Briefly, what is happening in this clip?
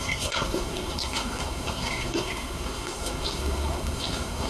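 Wooden spoon scraping and clicking against a ceramic plate as fried rice is scooped up, with chewing between scoops.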